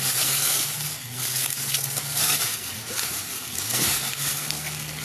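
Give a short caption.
Komodo dragon tearing at a wild boar carcass: scattered crunching and rustling in dry leaf litter, over a steady low engine-like hum.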